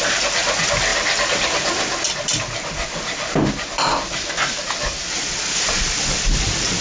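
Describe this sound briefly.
Milk pouring into a hot flour roux in a cast iron skillet, sizzling steadily while it is stirred for gravy. A utensil knocks against the pan a few times.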